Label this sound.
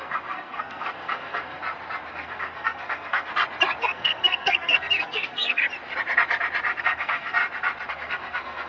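dog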